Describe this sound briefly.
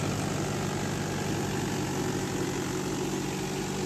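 Mahindra 475 DI tractor's four-cylinder diesel engine running steadily, heard up close.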